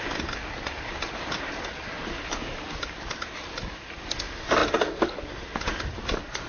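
Enduro dirt bike ridden over rough trail: the engine runs low and uneven under frequent knocks and rattles, with a louder burst of clattering about four and a half seconds in.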